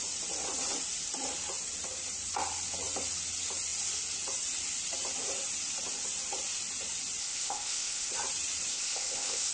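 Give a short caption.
Chopped tomatoes and spices sizzling in a frying pan while a nylon slotted spatula stirs them, scraping and tapping against the pan.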